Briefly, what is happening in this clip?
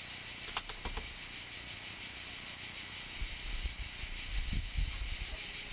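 Loud, steady high-pitched insect chorus drone.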